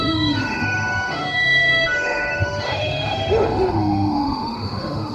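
Two emergency vehicle sirens sounding together. One is a two-tone siren, switching between a high and a low note about every three-quarters of a second. The other is a slow wail that falls, rises again and falls.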